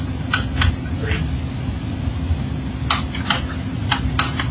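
Light clicks and taps of a stylus on a writing screen during handwriting, over a steady low hum. A few taps come near the start, then a quicker run of them from about three seconds in.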